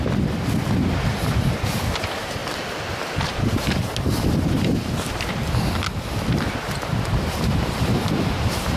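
Footsteps swishing and crunching through tall dry grass, with gusty wind noise on the microphone.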